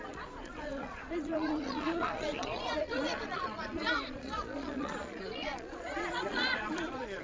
Nuit de Walpurgis, tous autour du feu.
30 April 2013, ~22:00